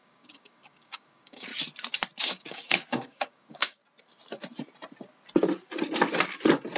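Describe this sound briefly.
Cardboard trading-card box being opened by hand: paper and cardboard rustling and scraping as the outer box is lifted off and the inner box drawn out, with several sharp knocks as the boxes are set down and handled.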